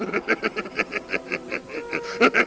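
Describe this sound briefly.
A man laughing.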